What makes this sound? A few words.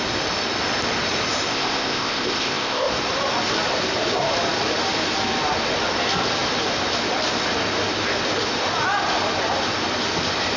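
players' shouts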